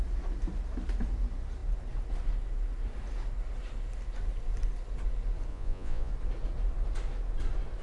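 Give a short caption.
Steady low rumble of a moving Amtrak passenger train heard from inside the car, with a few scattered knocks and clicks.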